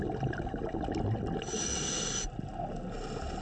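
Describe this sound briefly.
Scuba diver breathing through a regulator underwater.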